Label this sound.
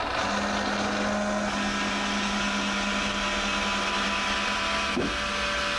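landing gear retract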